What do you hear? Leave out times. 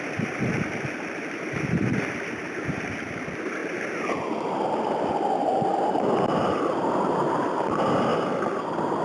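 Creek water rushing and gurgling close by.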